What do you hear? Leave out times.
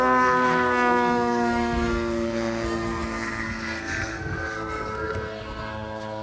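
RC aerobatic airplane's engine.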